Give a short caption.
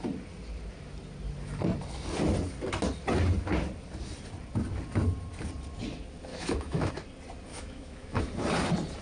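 Wet jeans being handled and pulled out of a top-loading washing machine drum: irregular rustling of heavy fabric with several dull knocks against the machine.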